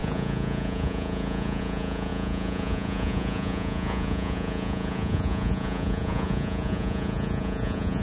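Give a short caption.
Gas pressure washer's small Honda engine running steadily, just after catching on a pull-start.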